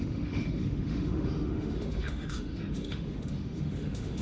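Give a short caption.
Steady low rumble of an NJ Transit Comet V passenger coach running along the track, heard from inside the car.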